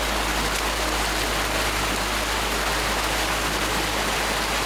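Steady rushing of water, an even hiss with a low steady rumble beneath and a few faint ticks.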